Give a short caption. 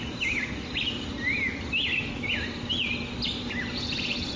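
Songbirds chirping over a steady outdoor background hiss.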